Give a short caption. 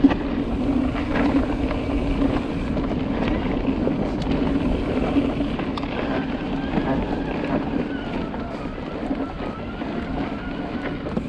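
Electric mountain bike being ridden along a gravel forest trail: a steady motor hum under tyre rumble and wind on the microphone.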